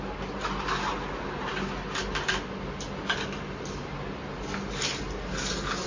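Light, scattered clicks and rattles of small plastic boxes and metal jewellery being handled and sorted, over a faint steady low hum.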